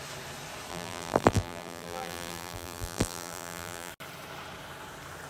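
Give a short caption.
Fish fillets frying in oil in a pan, a steady low sizzle, broken by a few sharp knocks and clicks.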